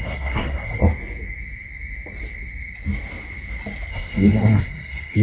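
A steady high-pitched tone holds without a break, with a low murmured voice twice near the end.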